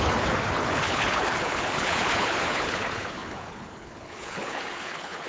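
Ocean surf: waves washing in a steady rushing wash that gradually fades out, with a brief small swell near the end.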